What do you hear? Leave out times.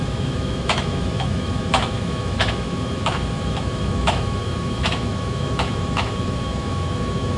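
Computer keyboard keys pressed one at a time.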